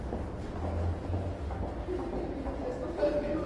Ústí nad Labem-město, Česká republika - Bouncing ball in the corridor
Bouncing basketball in the pedestian underground corridor, which serves as a sound gallery Podchod po skutečností.
Ústí nad Labem-Ústí nad Labem-město, Czech Republic, 16 February 2013